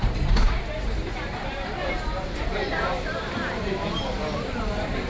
Yonghe, New Taipei City - Traditional markets